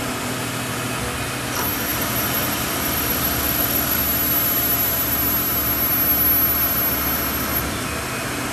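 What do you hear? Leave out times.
Tormach CNC lathe turning 1018 steel with a Kennametal carbide insert, a steady machining sound.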